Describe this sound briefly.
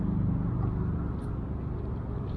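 Carp thrashing in a landing net at the water's edge.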